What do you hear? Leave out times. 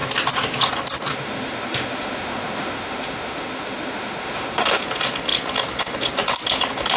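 Small Phillips screwdriver refitting screws into a laptop's plastic base panel: light, rapid clicks and ticks in two spells.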